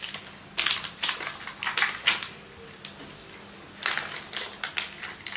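Clear plastic bag around a siren speaker crinkling and rustling as it is handled, in short bursts of crackle with a lull in the middle.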